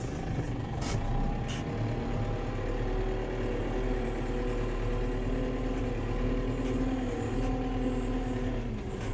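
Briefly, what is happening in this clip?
Case Farmall 75 C tractor's diesel engine running, heard from inside the cab, its revs rising and falling as the front loader lifts and carries a round bale. Occasional clanks and rattles come from the loader and cab.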